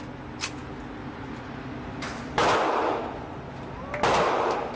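Two loud gunshots about a second and a half apart, each trailing off briefly, with a sharp click shortly before them.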